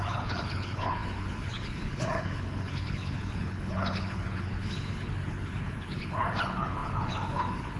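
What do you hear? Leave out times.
About ten short animal calls, spaced irregularly, over a steady low hum.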